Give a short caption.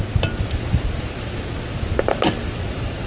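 A wooden spoon scraping soda bread dough out of a stainless steel mixing bowl into a baking pan.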